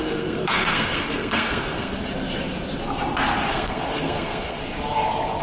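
Chalk writing on a chalkboard: a run of short scratching strokes with a few sharp taps as the chalk strikes the board.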